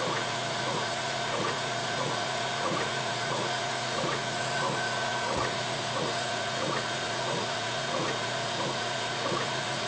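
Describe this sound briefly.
Laser engraver running, its head moving back and forth across the bed in even, repeating strokes over a steady machine hum, as it engraves a picture into plywood.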